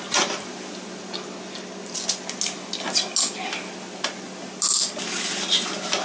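Scattered small clicks and taps of plastic and metal parts as a DJI Phantom 2 Vision+ drone's camera gimbal mount is worked loose by hand and with a small screwdriver; the sharpest click comes about four and a half seconds in. A faint steady low hum runs underneath.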